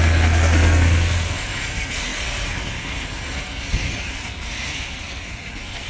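A heavy diesel engine running with a loud, steady low drone that cuts down sharply about a second in, leaving a quieter low rumble and wind noise.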